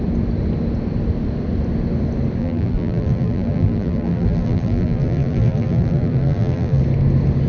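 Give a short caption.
Steady low motor hum with a constant low tone.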